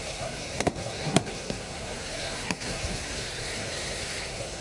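Water running steadily from a PVC pipe into a plastic colander basin, over a low steady hum. A few sharp knocks come from cardboard boxes being torn open and handled, about a second in and again near three seconds.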